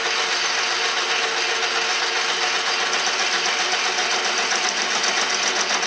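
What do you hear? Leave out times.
10-inch Logan metal lathe running under power feed, its high-speed steel tool bit taking a 20-thou roughing cut through weld buildup on a spinning PTO gear part. A steady mechanical whirr from the lathe's drive, with cutting hiss and a fast, regular pulse.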